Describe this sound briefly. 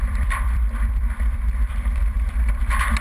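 Off-road 4x4 driving down a rough dirt track, heard from inside the cabin: a steady low engine and road rumble, with a few sharp knocks and rattles as the vehicle jolts over stones and ruts.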